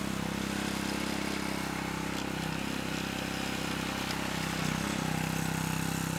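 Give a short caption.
Small gasoline lawnmower engine on a homemade robotic mower, running at a steady speed with an even, unchanging drone.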